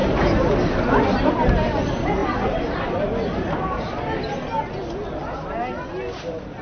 Rue du Commerce, Aix-les-Bains, France - Bar du Marché
Jour de marché la très animée rue du commerce avec la terrasse du bar du marché, un joueur de hand pan se prépare.